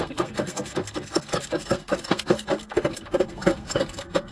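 Hydraulic shop press pumping, a rapid, even chattering of about six clicks a second, as it drives a new front wheel bearing into a steering knuckle before the bearing loads up.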